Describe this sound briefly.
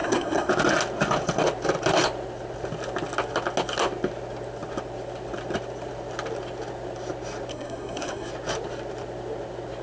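Scissors cutting and scraping along packing tape on a cardboard shipping box.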